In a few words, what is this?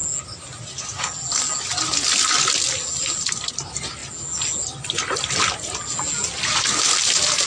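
water pouring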